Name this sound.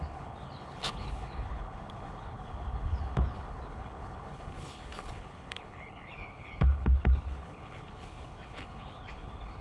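birdsong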